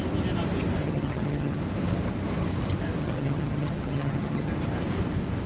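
Steady wind noise on the microphone.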